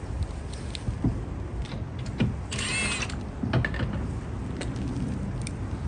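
A cordless impact gun whirs briefly about three seconds in, spinning off a lug nut on the rear wheel, with a few light clicks and knocks of sockets and nuts around it.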